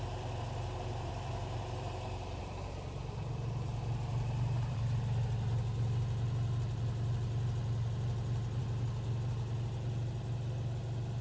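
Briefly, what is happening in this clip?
Porsche 914 engine cold-starting: after a couple of small clicks.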